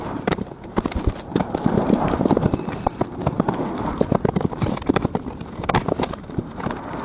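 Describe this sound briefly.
Irregular knocks, clicks and rustling of hands handling the wooden seat-base panels and cables under a caravan seat as it is put back together.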